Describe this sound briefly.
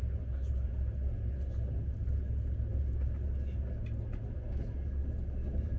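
Steady low rumble of an Alfa Pendular tilting electric train running at speed, heard from inside the carriage.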